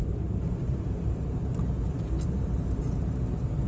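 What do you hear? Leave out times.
Car running steadily on the road, heard from inside the cabin: a constant low rumble of engine and tyres.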